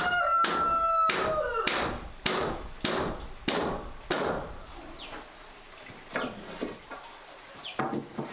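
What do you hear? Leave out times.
Hammer blows nailing wooden boards, in quick irregular runs of strikes.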